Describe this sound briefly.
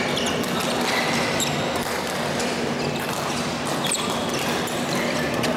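Badminton rackets hitting shuttlecocks, with the play of several courts at once echoing in a large sports hall, and shoes squeaking on the court floor a few times. A steady low hum runs underneath.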